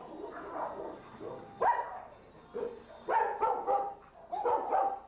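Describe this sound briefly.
Dogs barking in short, irregular bursts throughout, with one brief rising whine late on.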